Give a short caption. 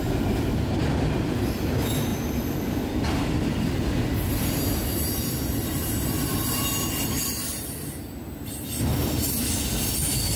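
Empty autorack freight cars rolling past on a slowing freight train: a steady rumble of steel wheels on rail, with thin high wheel squeals and scattered knocks from the cars.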